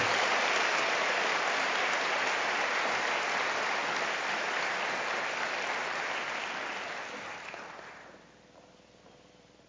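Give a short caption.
Audience applauding steadily.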